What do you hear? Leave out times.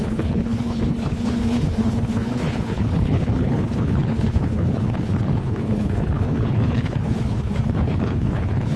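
Hubsan quadcopter's motors and propellers running steadily, a hum with a slightly wavering pitch, with the rush of propeller wash buffeting the microphone.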